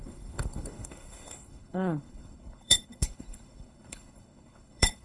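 Metal spoon clinking against a soup bowl: two quick ringing clinks about two and a half seconds in and a third about two seconds later, with a short murmured voice just before them.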